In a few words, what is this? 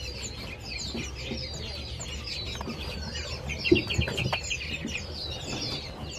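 songbirds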